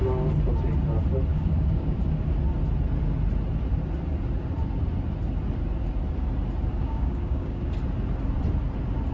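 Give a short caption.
City bus running along the road, heard from inside the cabin near the driver: a steady low engine and road rumble.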